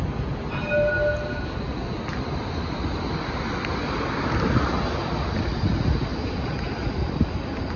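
Melbourne tram running, heard from on board: a steady rumble of wheels on the rails, with a short ringing tone about half a second in and a swell of hiss around the middle.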